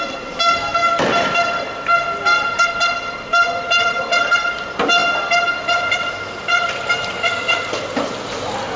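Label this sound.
horn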